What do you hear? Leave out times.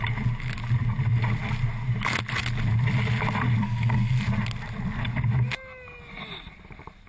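Wind buffeting the microphone and water rushing and spraying past a beach catamaran under sail, with scattered knocks.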